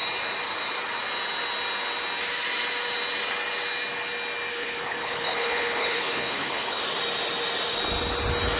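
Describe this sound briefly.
Shark CH963AMZ cordless handheld vacuum running steadily, a high motor whine over rushing suction air.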